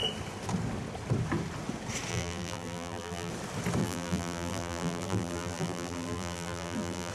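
Canoe polo play: kayak paddles churning and splashing the water, with scattered knocks of paddles and boats and a louder splash a couple of seconds in. A short high whistle tone sounds right at the start.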